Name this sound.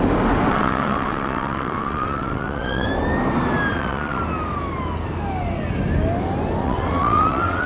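fire engine siren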